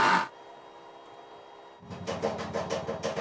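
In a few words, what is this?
drill press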